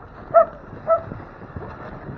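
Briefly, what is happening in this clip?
A harnessed team of sled dogs barking and yipping in excitement as the team is led out.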